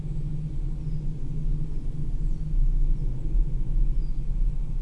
Vilkabrukiai, Lithuania, study of a tower in the forest
some old forest firefighters (at least I think so) tower. calm evening. two omni mics for ambience and contact mic for vibration
11 September 2018, 17:20